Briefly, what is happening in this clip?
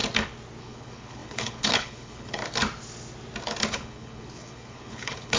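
A hand carving tool cutting into a flat wooden board.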